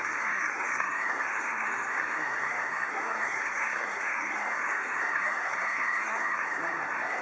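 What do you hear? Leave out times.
Steady noise of idling fire engines and road traffic passing on a city street, with no sirens or horns.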